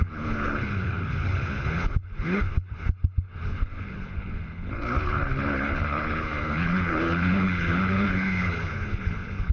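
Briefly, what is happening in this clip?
Motocross bike engine heard from the rider's helmet, revving up and down as it accelerates along the straights and shuts off into corners, with the pitch rising and falling repeatedly and several short, sudden drops.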